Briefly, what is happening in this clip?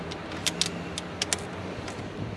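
Socket ratchet clicking in short, irregular strokes while a bolt is run in on a new EGR valve, over a steady low hum.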